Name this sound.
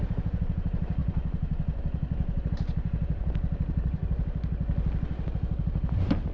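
motorcycle engine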